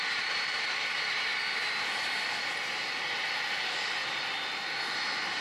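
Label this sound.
jet engine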